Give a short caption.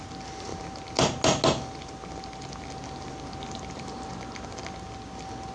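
A skillet of chicken in a creamy soup-and-sour-cream sauce simmering faintly, over a steady faint hum.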